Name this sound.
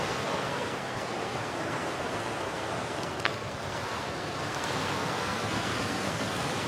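river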